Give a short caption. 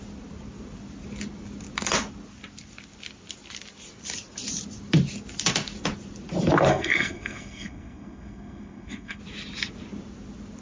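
Handling sounds of a DJI Osmo Mobile 6 gimbal and its USB charging cable as the cable is fitted for charging. There are scattered soft clicks and rubbing.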